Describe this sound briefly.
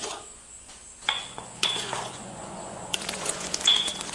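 Cooking sounds: a metal utensil clinking and scraping against cookware in an irregular string of short strikes, some with a brief metallic ring.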